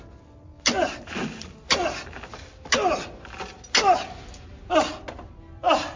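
A long-handled digging tool strikes the floor of a well six times, about once a second, as a man digs it out by hand. Each blow comes with a short, falling grunt of effort.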